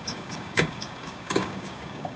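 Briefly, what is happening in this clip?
Small, faint clicks and taps of a screwdriver and screws being worked out of a laptop screen's frame.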